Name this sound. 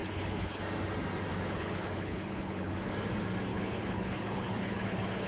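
dump truck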